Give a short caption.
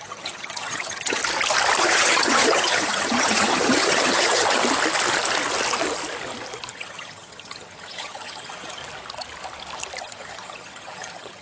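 River current flowing and rippling around a wader.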